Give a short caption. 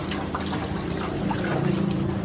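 Water sloshing and bubbling in a koi quarantine tank as a hand swishes through it, over a steady low hum.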